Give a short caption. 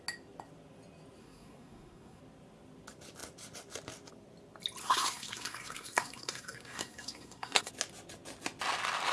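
Uncooked rice poured from a plastic bag into a glazed ceramic kamameshi pot.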